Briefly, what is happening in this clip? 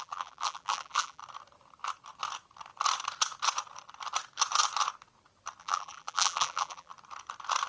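3x3 Rubik's cube being turned by hand to solve it: plastic layers clicking and scraping.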